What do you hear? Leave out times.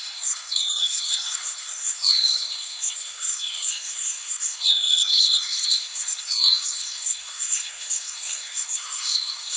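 Recorded forest ambience: a steady, rapidly pulsing high insect trill.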